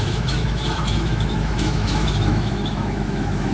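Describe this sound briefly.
Highway traffic: heavy diesel vehicles and motorcycles running and passing, with a vehicle horn tooting now and then.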